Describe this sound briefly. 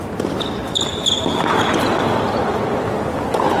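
Hard-court tennis rally.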